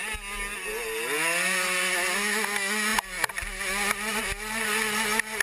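An 85cc Suzuki two-stroke motocross engine revving up and down under throttle at race pace, heard from on the bike. The pitch rises about a second in, and a few sharp knocks come near the middle and near the end.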